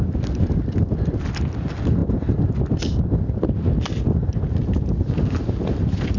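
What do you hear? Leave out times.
Strong wind buffeting the microphone as a dense low rumble.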